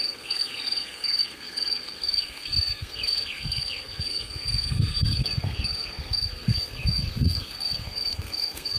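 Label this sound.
cricket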